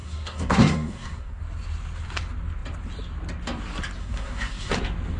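Handling noises: a clunk about a second in as the rusty steel hood panel is moved, then scattered knocks and scrapes of a cardboard box being picked up. Underneath is a low steady rumble.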